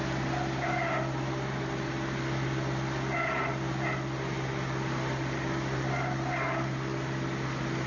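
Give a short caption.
Meat bowl cutter running steadily while chopping liverwurst mass, with a loud, even machine hum.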